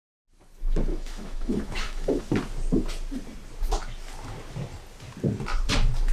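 The sound drops out entirely for about half a second, then returns with a low steady hum. Over it come soft footsteps on the wooden stage and a string of short, low vocal sounds, each rising and falling in pitch.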